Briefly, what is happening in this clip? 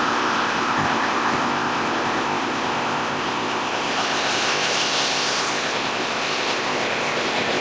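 Small ocean waves breaking and washing in over the shallows, a steady rush of surf.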